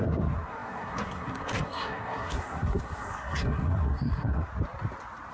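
The rear liftgate of a Toyota 4Runner SUV being opened: a few sharp latch clicks about one and a half, two and a half and three and a half seconds in, amid rumbling handling noise on the phone microphone.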